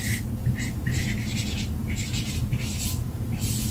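Dry-erase marker writing on a whiteboard: about six short, faint strokes of the tip as words are written.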